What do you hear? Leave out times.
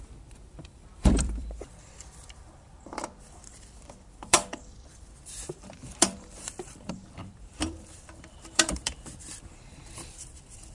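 Metal tools clicking and knocking against spring hose clips and engine parts as the clips on a turbo intercooler pipe are worked loose with an adjustable wrench and pliers.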